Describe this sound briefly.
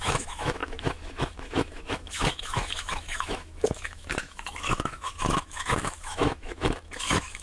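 Ice cubes bitten and chewed close to clip-on microphones.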